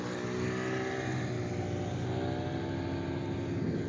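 Outboard motor of a small speedboat running as the boat gets under way, its pitch wavering slightly up and down.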